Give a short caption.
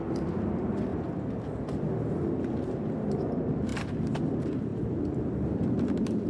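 Steady, low rumbling outdoor background noise, with a few faint scattered clicks.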